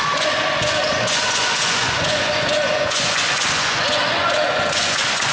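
Basketball game play on an indoor court: a ball bouncing with thuds, short repeated squeaks, over a steady background of players' and spectators' voices.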